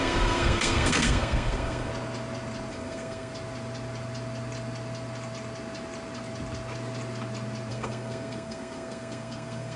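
Two sharp clicks about half a second in, then a faint, rapid, even ticking over a steady electrical hum.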